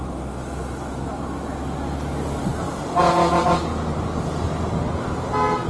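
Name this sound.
vehicle horn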